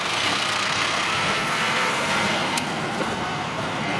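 Steady engine and road noise of a moving vehicle heard from inside it in city traffic, with a faint steady whine and a single sharp tick about two and a half seconds in.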